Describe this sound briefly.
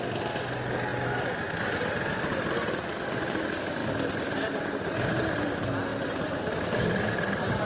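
Several motorcycle engines running steadily in a well-of-death drum, under a crowd's voices.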